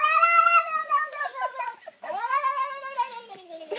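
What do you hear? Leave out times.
A domestic cat yowling: three long, drawn-out meows in a row.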